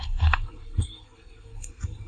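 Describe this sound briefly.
Computer mouse and desk handling noises close to the microphone: scattered soft clicks and taps.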